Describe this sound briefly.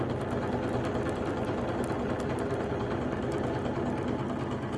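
Homemade brass Stirling (hot-air) engine running fast.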